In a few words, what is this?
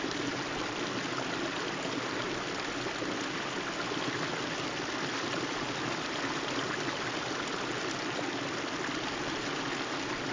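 creek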